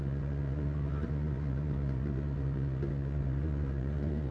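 Steady engine drone and road noise heard from inside a moving vehicle's cab, a constant low hum with no change in pitch.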